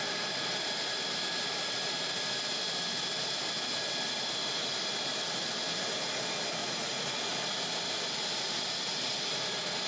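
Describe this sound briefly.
Mitsubishi F-2 fighter's single F110 turbofan engine running steadily on the ground during an engine run-up: an even jet rush with a high-pitched whine.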